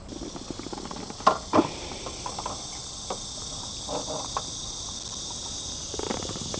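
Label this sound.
cricket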